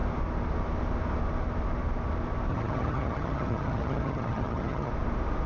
Sound effects > Objects / House appliances
Air Conditioner 01
I placed a Zoom H4N multitrack recorder on top of an air conditioner while in operation. The sounds captured in this recording are of when the AC unit is on, set to "Max".
air, compressor, machinery, moving, operating